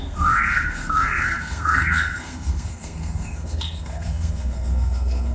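Whiteboard duster wiping marker writing off a whiteboard: three quick rubbing strokes about half a second in, then softer wiping, over a low steady hum.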